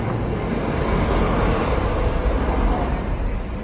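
Loud, dense rumbling wash of sound from a nighttime fountain, laser and fireworks show, heaviest in the deep bass. It swells a second or two in and eases off near the end, with no single distinct bang.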